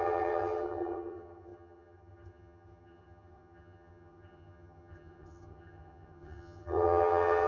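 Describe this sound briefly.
Diesel freight locomotive's air horn sounding a chord in long blasts, with a short blast just before the last long one, the pattern blown for a grade crossing.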